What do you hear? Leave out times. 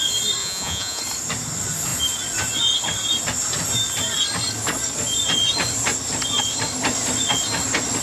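Andrew Barclay narrow-gauge steam locomotive running light over pointwork, with a rhythmic beat that quickens and repeated high metallic squeals from wheels and motion, over a steady high hiss.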